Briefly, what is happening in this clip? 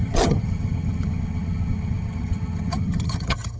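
Datsun 280Z's turbocharged L28ET straight-six running at idle, steady and low.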